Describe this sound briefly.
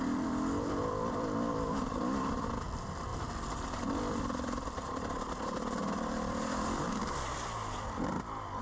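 Enduro dirt bike engine revving up and easing off again and again, its pitch rising and falling with the throttle.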